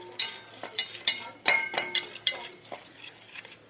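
Metal utensil mixing egg into flour in a stainless steel bowl, knocking against the bowl about twice a second, each knock leaving a brief metallic ring.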